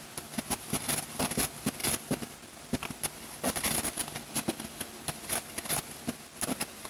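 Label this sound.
crochet hook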